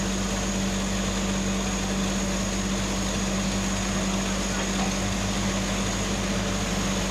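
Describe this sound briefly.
Truck-mounted borehole drilling rig running: a steady engine drone with a strong, constant low hum that neither rises nor falls.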